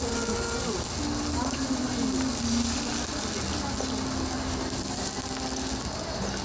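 Food sizzling on a flat-top griddle as toast is cooked, with a couple of light utensil clicks and a low hum that shifts in pitch now and then.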